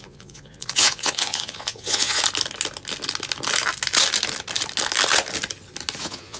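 A foil trading-card pack being torn open and crinkled by hand, a run of sharp crackles starting about half a second in and stopping near the end.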